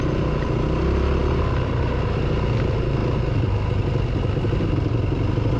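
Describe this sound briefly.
Yamaha WR250F dirt bike's single-cylinder four-stroke engine running under way on a rough forest track, the revs rising and falling as the throttle is opened and closed.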